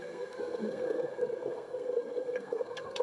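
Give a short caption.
Muffled underwater sound heard through a camera housing: a steady gurgling and bubbling of a scuba diver's exhaled air, with a few faint clicks.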